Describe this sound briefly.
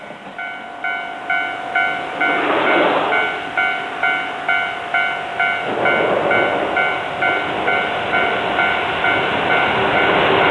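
Japanese level-crossing warning bell ringing in a steady repeating beat.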